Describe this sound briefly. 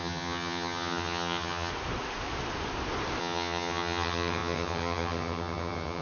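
River rapids rushing over rocks, a steady dense water noise, with wind buffeting the microphone in low gusts.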